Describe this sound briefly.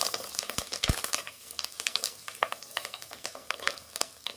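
Curry leaves, garlic, dried red chillies and fennel seeds crackling and sizzling in hot oil in a clay pot as a wooden spatula stirs them.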